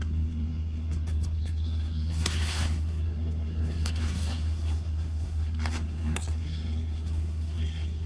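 A steady low mechanical hum, like a distant motor running, with scattered rustling and clicking, a brief louder rustle about two and a half seconds in, and a few short high chirps.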